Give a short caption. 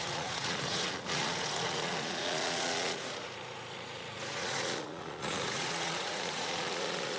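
Full-size pickup trucks' engines running and revving hard in a demolition derby heat, the pitch rising and falling, with a few sharp bangs of trucks colliding.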